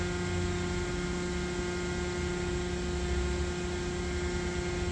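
Steady hum of powered-up machinery, several fixed tones over a low rumble, holding level throughout with no change.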